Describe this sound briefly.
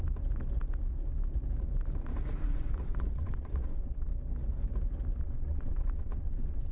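Off-road 4x4 driving slowly over a bumpy dirt track, heard from inside: a steady deep engine and road rumble with frequent small knocks and rattles from the suspension and body over ruts and stones.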